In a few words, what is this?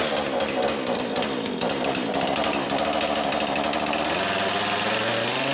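chainsaw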